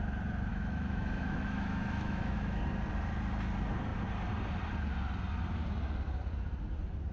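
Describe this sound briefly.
Engine of a slow-moving vehicle running steadily, heard from on board, with the traffic of a busy city street and people's voices around it.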